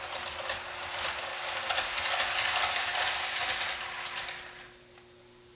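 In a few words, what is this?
model train cars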